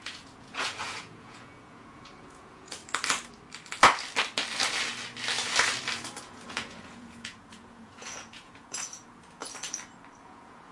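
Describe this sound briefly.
Cowboy boots crushing vintage radio vacuum tubes and their cardboard boxes on a concrete floor: many separate cracks and crunches of breaking glass and crumpling boxes.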